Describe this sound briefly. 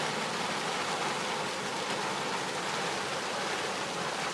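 Combine harvester harvesting maize, with a towed cob-collecting cart working alongside: a loud, steady rushing machinery noise of engine and crop handling, with chaff blowing out.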